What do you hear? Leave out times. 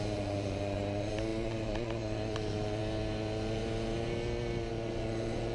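Small two-stroke engine of a racing VéloSoleX moped running hard, heard from the moped itself. The engine note holds steady.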